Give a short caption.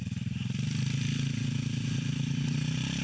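Quad bike (ATV) engines.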